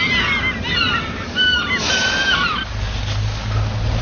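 Gulls calling: a run of short arching cries, then a few longer drawn-out calls. They cut off about three seconds in, leaving a low steady hum.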